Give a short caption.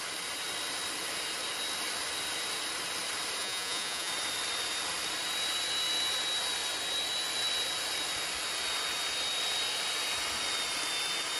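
Handheld electric power tool running at high speed with a high motor whine.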